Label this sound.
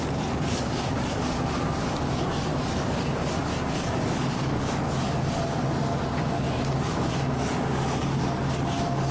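whiteboard eraser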